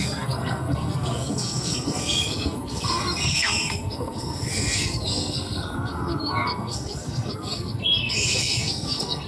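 Outdoor ambience of small birds chirping and insects trilling over a steady background noise, with a short knock about three and a half seconds in.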